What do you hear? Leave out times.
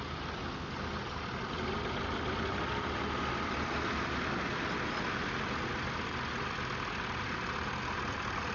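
Tractor diesel engines running steadily under load while ploughing, led by a John Deere.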